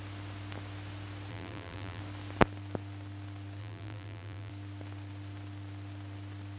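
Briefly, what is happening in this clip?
Blank soundtrack of an old film transfer.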